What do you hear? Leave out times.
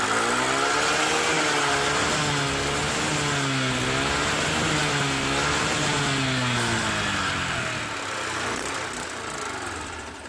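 1986 Honda Elite 150 scooter's four-stroke single-cylinder engine running, back to life after years of sitting, its revs rising and falling several times.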